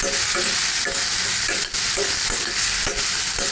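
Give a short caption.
Green beans, potato and hotdog pieces sizzling steadily in hot oil in a pan while being stirred.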